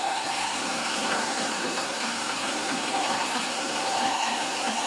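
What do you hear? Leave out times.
Bench drill press running at its top spindle speed with a magnet demagnetizer tool spinning in the chuck, a steady motor whine.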